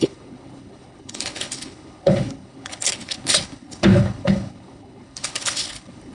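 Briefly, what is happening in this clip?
A kitchen knife slicing through a red onion held in the hand, with the pieces dropping into a blender jar: scattered sharp taps and a few short rasping cuts.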